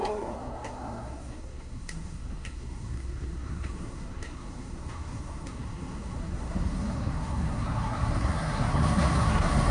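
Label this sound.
train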